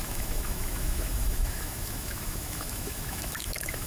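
Gentle water sloshing as a small perch is released by hand into shallow lake water, over a low rumble; a few small splashes or drips about three and a half seconds in.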